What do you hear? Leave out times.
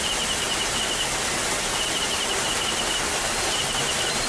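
Outdoor wetland ambience.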